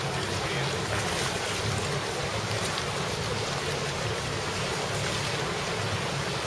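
Steady wind noise on the microphone over harbour water and boat noise.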